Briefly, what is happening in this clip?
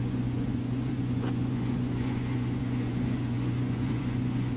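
A steady low hum.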